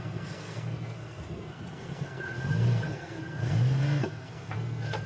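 An off-road 4x4's engine running and revved in two short blips, about two and a half and three and a half seconds in, while crawling. A couple of sharp knocks come near the end.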